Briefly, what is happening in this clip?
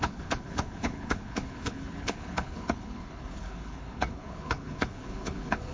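Meat cleaver chopping roast meat on a chopping block.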